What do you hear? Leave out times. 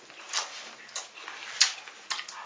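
Close-miked chewing and lip-smacking of someone eating grilled squid and chicken by hand: many short wet mouth clicks.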